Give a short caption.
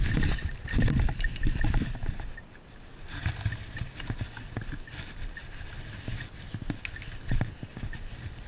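Mountain bike rolling fast over a leaf-covered dirt trail: tyres crunching through leaves and the bike rattling over bumps.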